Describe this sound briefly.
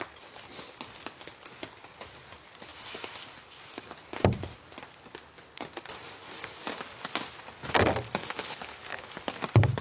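A Nemo Kunai 2P tent being pitched: its nylon fabric rustles and crinkles while the tent poles are handled, giving scattered clicks, knocks and several dull thumps.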